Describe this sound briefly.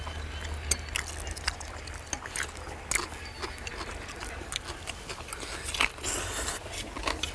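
Eating at a cast-iron pot-lid griddle: metal forks, spoons and a knife scraping and clicking against the iron and on the hamburger steaks, with chewing, over a steady low rumble.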